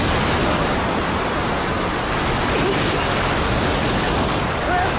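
Ocean surf: a wave breaking and foaming water rushing, a steady noisy wash.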